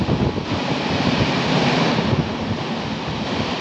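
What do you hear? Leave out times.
Express train coaches passing close by at speed: a loud, steady rush of wheels on rail and moving air, with no let-up.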